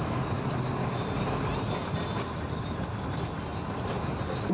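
Steady, loud road and traffic noise on the move, then one short, loud vehicle horn honk near the end that cuts off sharply.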